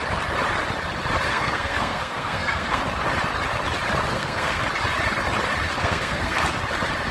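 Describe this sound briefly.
Steady running noise of a moving express passenger train heard from an open coach doorway: wheels on the rails and rushing air, loud and even.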